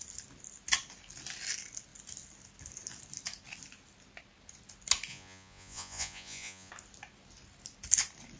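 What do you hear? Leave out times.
Box-cutter blade scraping and carving a bar of dry, hard soap: irregular crisp crackles and clicks as shavings break off.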